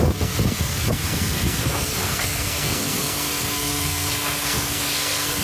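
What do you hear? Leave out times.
Pressure washer spraying water onto a car's foamed bodywork: a steady hiss.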